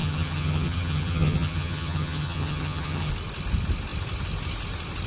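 Pickup truck engine idling as a steady low rumble, swelling louder briefly about a second in and again about three and a half seconds in.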